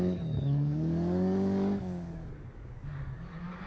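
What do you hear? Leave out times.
Rally cars at full speed on a stage. First a Porsche 911 GT3's flat-six accelerates hard, its pitch climbing through several quick upshifts.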